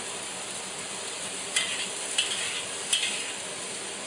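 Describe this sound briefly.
Snow peas and onions sizzling steadily in a hot wok while being stir-fried.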